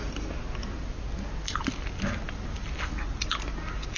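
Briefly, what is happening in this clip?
Close-miked mouth sounds of someone eating durian: chewing and lip-smacking with irregular clicks.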